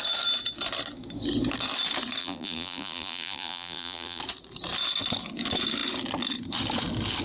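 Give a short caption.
Flat glass decorative beads clinking and rattling against each other as they are scooped up by hand and dropped into a bowl, a dense, irregular run of small clicks.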